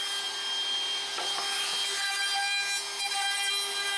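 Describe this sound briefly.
DeWalt 20V cordless router with a 3/16-inch roundover bit running at a steady high whine while rounding over the edges of pine slats.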